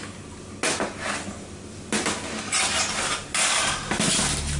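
Thin metal camping-stove parts being handled on a table: about six light metallic clinks and clatters spread over four seconds, the last the sharpest.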